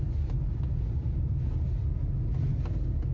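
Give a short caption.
Car driving on a rough dirt road, heard from inside the cabin: a steady, loud low rumble of engine and tyres.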